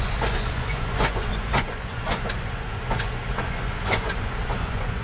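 A moving road vehicle heard from on board: a steady low rumble of engine and tyres, with irregular knocks and rattles about every half second to a second.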